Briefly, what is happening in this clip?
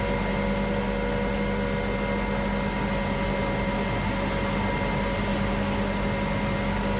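Helicopter engine and rotor running steadily, heard from on board: a constant drone with a steady high whine over it.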